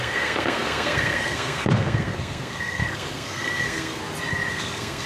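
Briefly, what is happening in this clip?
Aerial firework shells bursting at a distance.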